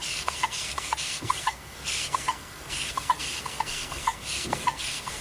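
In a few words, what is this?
squeaky toy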